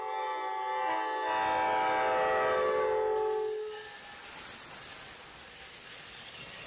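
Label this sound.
train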